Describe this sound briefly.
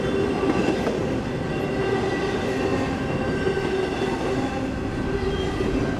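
Double-stack intermodal container well cars rolling steadily past: a continuous rumble and clatter of steel wheels on rail.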